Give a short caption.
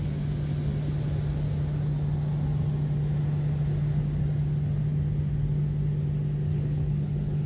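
Drying blowers of an automatic car wash running over the car, heard from inside the closed cabin. A steady drone of a low motor hum and rushing air, growing a little louder.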